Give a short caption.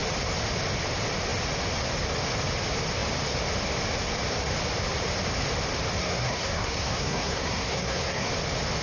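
Waterfall in heavy, muddy flow pouring over rock ledges: a steady, unbroken rush of water.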